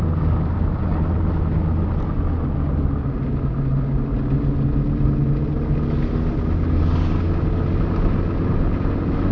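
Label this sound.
car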